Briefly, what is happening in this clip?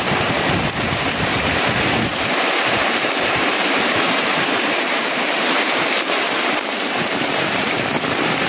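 Heavy rain falling steadily, hissing on the ground and pouring off the edge of a roof.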